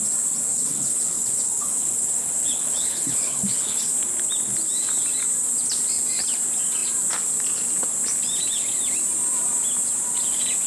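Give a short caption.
Steady, high-pitched chorus of insects.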